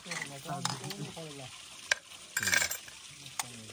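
Close-up wet munching and slurping of a juicy melon slice being bitten and chewed, with a louder bite about two and a half seconds in.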